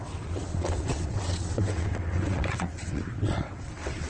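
Ford F-150 pickup engine idling with a low, steady hum while it warms up in the cold, heard from behind the truck. A few light knocks and clicks come over it.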